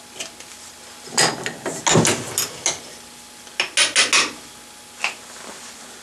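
Sharp metal clinks and rattles as a tap and T-handle tap wrench are taken off a freshly tapped aluminium V-pulley and the pulley is lifted out of a bench vise. The clicks come in a few quick clusters, the loudest about one and a half and three and a half seconds in.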